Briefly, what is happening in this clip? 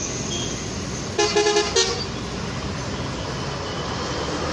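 Street traffic running steadily.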